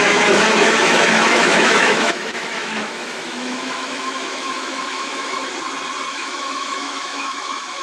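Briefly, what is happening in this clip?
Vitamix blender starting up and running at speed, puréeing strawberries and honey.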